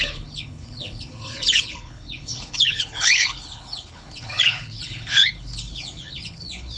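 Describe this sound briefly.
Small parrots in a mixed aviary of cockatiels, budgerigars and lovebirds chattering and calling.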